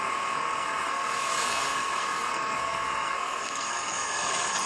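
Steady electrical whine: several held tones over a faint hiss, unchanging throughout.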